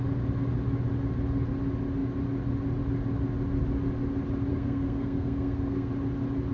Ceiling Fan Closeup Hum
NOT IN STEREO. Hum of my ceiling fan.
Setup:
Zoom H1 (for stereo sounds)
Rode Videomic NTG (for mono sounds)
fan, hum, ceiling-fan